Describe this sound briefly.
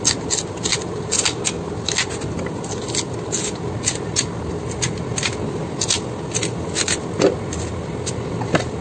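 Raw green Kerala bananas (plantains) being peeled by hand on a wooden chopping board: many short crisp snaps and clicks as the stiff peel is pried and torn away, with a few louder knocks against the board. A faint steady hum lies underneath.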